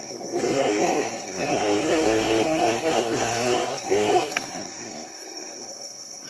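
A small engine revving up and down several times for about four seconds, then fading away.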